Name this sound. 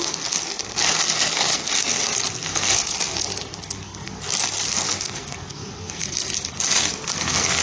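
plastic bag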